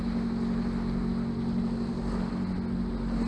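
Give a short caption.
A sailing yacht's engine runs steadily under way with a low, even hum.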